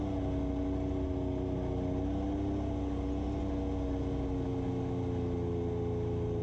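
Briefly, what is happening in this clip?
ATV engine running continuously, its pitch slowly rising and falling with the throttle.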